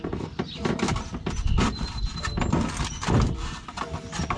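A subwoofer enclosure is slid and bumped into place on the floor of a UTV, giving a series of knocks, scrapes and thunks, the loudest about three seconds in. Speaker wires are handled at the same time.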